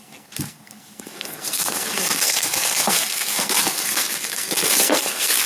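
Plastic shrink-wrap film crinkling as it is peeled and pulled off a cardboard box. There is a short knock early on; the crinkling with small crackles begins about one and a half seconds in and continues.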